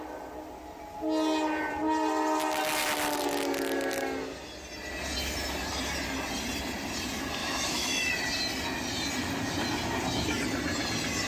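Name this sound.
freight train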